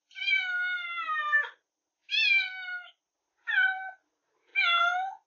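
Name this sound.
cat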